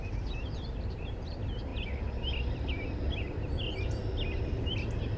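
Several small birds chirping and twittering in quick, varied calls throughout, over a steady low rumble.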